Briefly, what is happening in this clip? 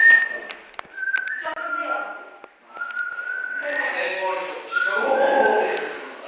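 Someone whistling a series of short held notes that step up and down in pitch.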